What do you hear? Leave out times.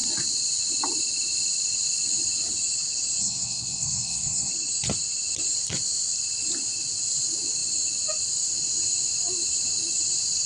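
Steady high-pitched chorus of night insects trilling continuously.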